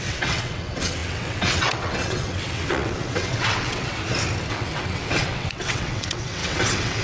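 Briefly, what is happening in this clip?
Slow-moving freight wagons rolling past during shunting: wheels rumble along the rails and click and knock irregularly over the rail joints.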